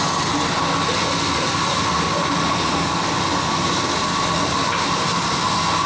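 A steady hiss with a faint steady whine, the even running noise of a machine.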